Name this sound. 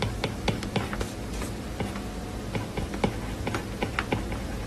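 stylus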